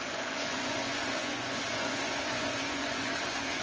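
Electric hammer drill boring a 6 mm hole into a plastered masonry wall. The motor runs at a steady speed, with an even grinding noise and a constant hum.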